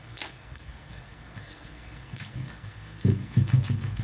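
Hands handling a piece of beadwork: two faint sharp clicks, then a cluster of dull bumps about three seconds in, which are the loudest part.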